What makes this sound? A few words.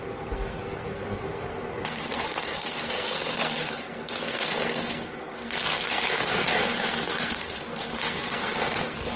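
insulation foil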